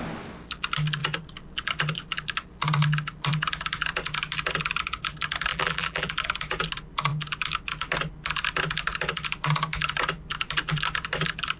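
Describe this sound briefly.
Fast typing on a YC96 mechanical keyboard fitted with Kailh BOX Jade switches: a dense stream of sharp, clicky keystrokes, with the keyboard sitting on a bare wooden desk with no deskmat.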